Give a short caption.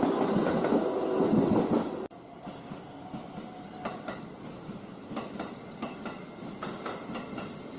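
Keikyu electric trains running past at a station, with wheels clicking over the rail joints.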